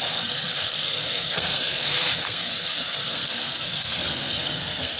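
Batter-coated boiled eggs deep-frying in hot oil in a wok: a faint, steady sizzle with a few soft crackles.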